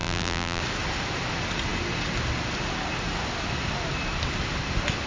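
Strong wind blowing through forest foliage, a steady rustling hiss with a low rumble of wind buffeting the microphone, and a few faint clicks.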